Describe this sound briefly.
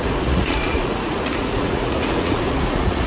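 Pink plastic roly-poly tumbler toy being rocked and bumped by a baby.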